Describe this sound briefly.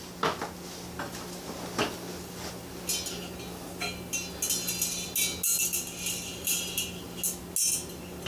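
Scattered clinks, clicks and knocks of a ceiling fan's light globe and its small retaining screws being handled and fitted against the light-kit housing.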